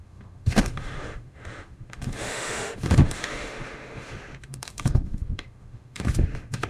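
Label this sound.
kitten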